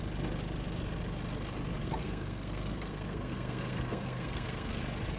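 Boat engine idling with a steady low hum while the longline is hauled.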